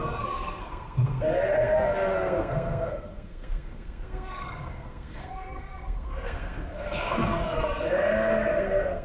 Henceforth, habitual sheep yellings, because of the missing lambs.
Ispagnac, France, 4 March 2015